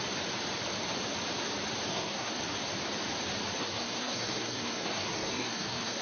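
Waterfall swollen with monsoon rain, its water coming down with great force in a loud, steady rush.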